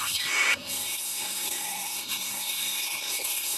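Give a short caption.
Flat scraper cutting inside a spinning wood-and-resin bowl on a lathe, giving a loud high-pitched screech.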